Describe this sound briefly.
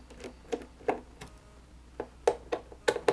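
Small screwdriver turning out screws from the plastic base of an Ikea Solig solar lamp: irregular light clicks and taps of the tool and hands on the hard plastic, with a few louder knocks.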